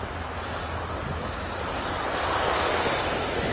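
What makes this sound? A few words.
airplane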